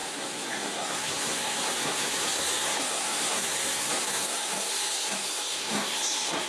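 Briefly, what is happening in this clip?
GWR 2884 Class 2-8-0 steam locomotive No. 3802 passing slowly at close range with a continuous loud hiss of escaping steam.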